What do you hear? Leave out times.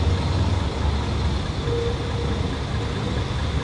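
A diesel bus idling, a steady low rumble.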